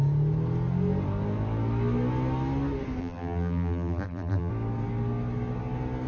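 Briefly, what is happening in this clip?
Honda Civic SiR's B16A 1.6-litre DOHC VTEC four-cylinder accelerating hard, heard from inside the cabin.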